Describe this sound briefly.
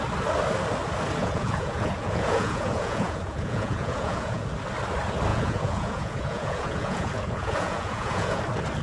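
Wind buffeting the microphone over harbour water, a steady noisy rumble with no clear tones, played back fast-forwarded.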